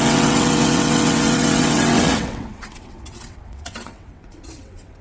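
Electric vibrator motors on a concrete-block making machine running with a steady loud hum, shaking the concrete mix down into the mould, then switched off about two seconds in and winding down. A few faint scrapes follow as a metal bar spreads the mix across the mould.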